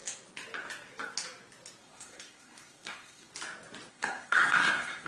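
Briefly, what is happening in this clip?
A small capped juice bottle knocking and scraping on a wooden floor as a small dog paws, mouths and shakes it, with claws clicking on the boards.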